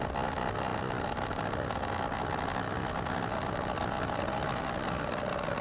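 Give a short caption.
Precision Matthews PM-25MV benchtop milling machine running steadily while a fly cutter takes a facing pass across an aluminium part. The cut is peeling the metal rather than cutting it cleanly, which the machinist puts down to galling or a tool bit that needs sharpening.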